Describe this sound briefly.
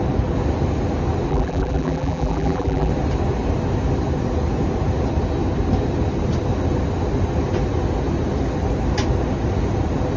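Steady cabin noise inside an Airbus A319-100 on approach, heard from a seat over the wing: the low rumble of its CFM56 engines mixed with airflow over the fuselage, with a faint steady hum.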